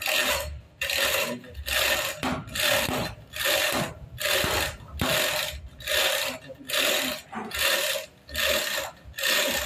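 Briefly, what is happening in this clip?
Manual chain hoist (chain block) being hauled hand over hand to lift a heavy log.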